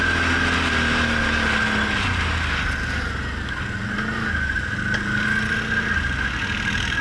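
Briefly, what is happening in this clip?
ATV engine running while riding a trail.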